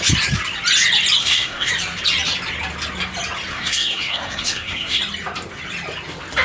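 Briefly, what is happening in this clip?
Cockatiels chattering with rapid, high-pitched squawks and chirps, almost without pause.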